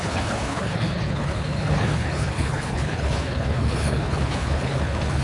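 City street ambience: a steady rumble of road traffic.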